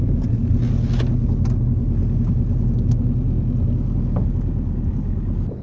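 Boat's outboard motor running steadily with the boat underway, a low even hum, with a few light knocks on the hull; the deepest part of the hum drops away near the end.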